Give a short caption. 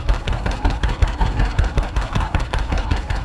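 1952 John Deere B tractor's two-cylinder engine running steadily, with a rapid, even pulsing exhaust beat.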